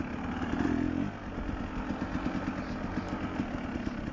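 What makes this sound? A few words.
dirt bike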